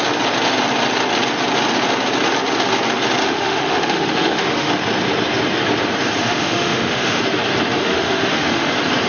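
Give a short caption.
Harbor Freight mill-drill converted to CNC, its spindle running at 850 RPM while a 3/8-inch two-flute end mill cuts a helical path into half-inch hot-rolled steel: steady motor, gear and cutting noise.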